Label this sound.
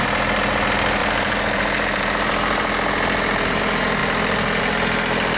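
tractor engine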